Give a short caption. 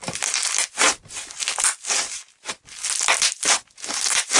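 Hands squeezing, pulling apart and pressing pink putty slime.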